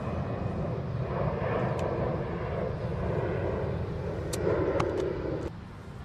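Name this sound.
baseball bat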